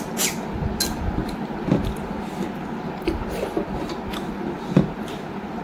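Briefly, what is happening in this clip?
Close-up mouth sounds of eating rice and snail curry by hand: irregular wet smacks, clicks and chewing, some sharp and loud, over a steady low hum.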